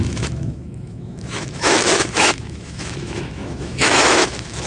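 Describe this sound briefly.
Rustling, scraping noise close to the microphone, coming in repeated short bursts: handling noise from the phone as it is held and moved while filming.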